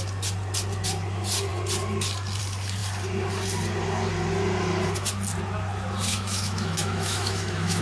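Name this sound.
knife cutting watermelon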